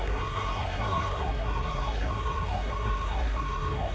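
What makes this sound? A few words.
siren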